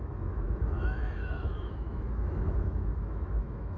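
Steady low rumble of road and engine noise heard from inside a car cruising on a freeway, with a faint brief higher tone about a second in.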